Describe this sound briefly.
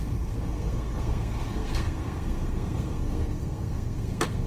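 Steady low rumble of a car ferry's engines under way, heard in the onboard dining room, with a few faint sharp clicks scattered through it.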